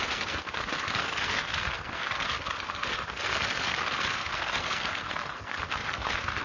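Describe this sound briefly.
Motorcycle on the move: steady engine and road noise under an even rushing hiss that holds at the same level throughout.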